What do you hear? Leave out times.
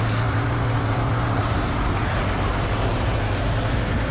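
Bajaj Pulsar RS200 motorcycle's single-cylinder engine running steadily while being ridden at road speed, its note shifting a few times as the throttle changes.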